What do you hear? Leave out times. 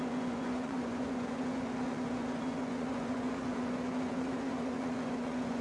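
Firefighting equipment's engine running at a constant speed: a loud, unchanging hum over a steady rushing noise.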